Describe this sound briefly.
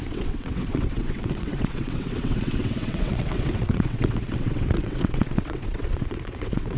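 Drizzle falling steadily: a dense patter of raindrops on surfaces, with most of the sound low and dull.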